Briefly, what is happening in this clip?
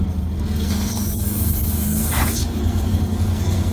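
Boat engine idling low and steady as the deck boat is driven slowly onto its trailer.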